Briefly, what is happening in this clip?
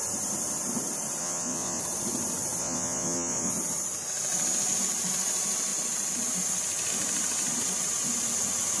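Richpeace automatic pattern sewing machine stitching at speed as its clamped template is driven under the needle head: a steady, high-pitched machine whir.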